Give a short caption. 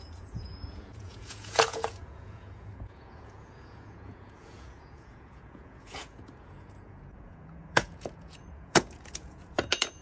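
A hatchet chopping a birch log on a wooden stump, giving sharp knocks.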